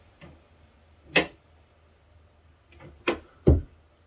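A few short clicks and knocks from handling the opened battery backup's plastic casing and wires, then near the end a louder low buzzing hum lasting about a second.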